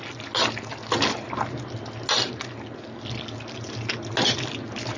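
Metal spatula stirring pork, potatoes and sauce in a wok, scraping against the pan a few times, over the faint bubbling of the simmering sauce.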